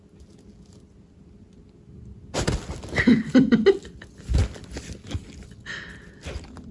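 Fabric cat tunnel rustling and crinkling as a kitten scrambles inside it and bats at a dangling pompom toy, starting about two and a half seconds in, with a dull thump a little later.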